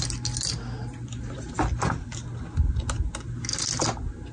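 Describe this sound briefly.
Scattered light clicks and knocks of tools being handled on a workbench as a cordless impact driver and its bit are picked up and handled.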